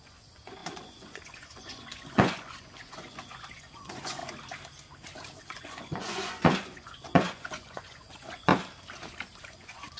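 Water splashing and sloshing as carrots are washed by hand in a stainless steel basin. A few sharp knocks break in, the loudest about two seconds in and three more close together later on.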